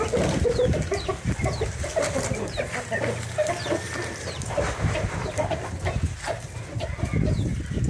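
Chickens clucking, with short high chirps among them; the calls thin out near the end.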